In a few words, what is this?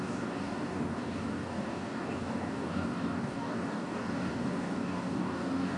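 boat engine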